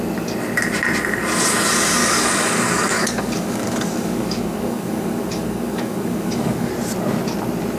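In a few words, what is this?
breath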